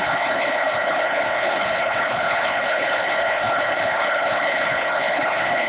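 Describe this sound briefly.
Heat gun running steadily, a constant rush of air with a faint high whine, blowing on a receiver's HDMI board to preheat it toward about 300 degrees and reflow the solder under its BGA chip.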